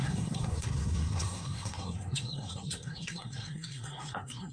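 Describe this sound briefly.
Chickens.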